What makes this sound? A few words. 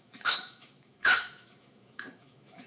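dog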